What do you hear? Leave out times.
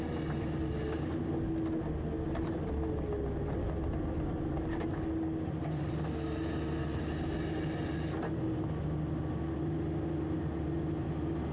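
Caterpillar hydraulic excavator's diesel engine and hydraulic system running steadily under working load, heard from the cab as the bucket spreads and levels soil.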